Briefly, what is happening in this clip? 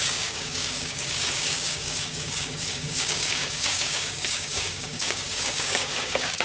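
Newspaper being crumpled and folded around kitchen scraps.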